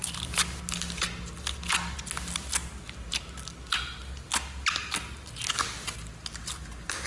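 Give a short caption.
Slime squeezed and stretched by hand: an irregular run of sharp wet clicks, pops and crackles.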